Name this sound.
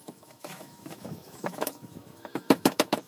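mallet and chisel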